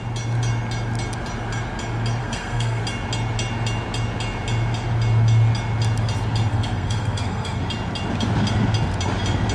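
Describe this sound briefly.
MBTA commuter rail train approaching with its cab car leading and the diesel locomotive pushing at the rear.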